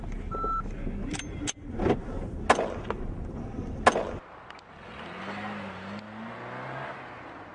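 Car engine running with several sharp pistol shots fired over about three seconds, the last one loudest; then the sound drops to a quieter low hum.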